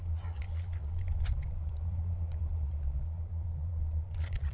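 Low, steady rumble throughout, with a few faint ticks and rustles.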